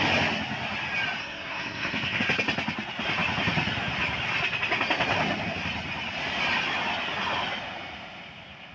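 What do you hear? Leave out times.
Shatabdi Express passenger train, an electric locomotive with its coaches, passing close at speed: a rushing roar and rapid clatter of wheels over the rails.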